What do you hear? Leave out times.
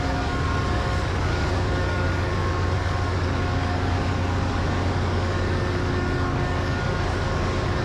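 Loud, steady din of a ship's engine room with its machinery running: a constant low rumble with several steady humming tones on top.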